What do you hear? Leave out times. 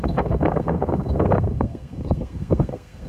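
Gusty wind buffeting the microphone.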